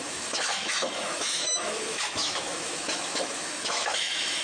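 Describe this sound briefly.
Automatic copper braided wire welding machine running.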